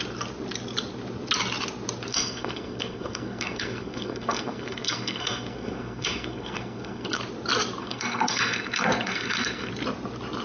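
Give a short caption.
Close-miked eating sounds: pickles being bitten and chewed, with irregular crunches and wet mouth clicks over a faint steady hum.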